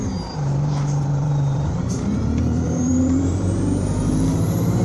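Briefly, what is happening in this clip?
Alexander Dennis Enviro 200 single-deck bus engine revving hard under acceleration.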